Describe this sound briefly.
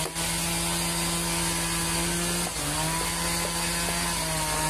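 Chainsaw running at high revs under load, its pitch dipping and recovering again and again as it works the wood.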